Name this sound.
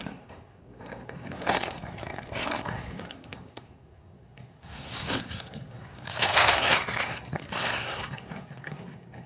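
rustling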